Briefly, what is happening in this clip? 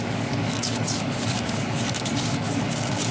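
Paper pages of an album photobook being turned by hand: soft, scattered rustles and light taps over a steady low hum.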